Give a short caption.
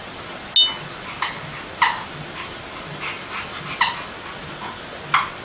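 Rubber squeaky toy squeaking in short, irregular squeaks, about a dozen, as a Pomeranian chews it.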